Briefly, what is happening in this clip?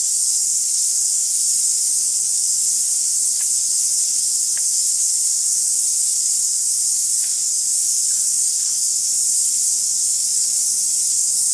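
A steady, high-pitched insect chorus, shrill and unchanging, with a few faint ticks.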